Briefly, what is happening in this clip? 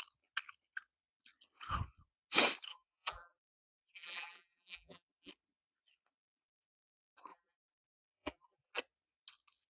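Close-miked crunching and chewing of crispy fried chicken: sharp crackly crunches and wet chewing sounds in irregular clusters, separated by short silences.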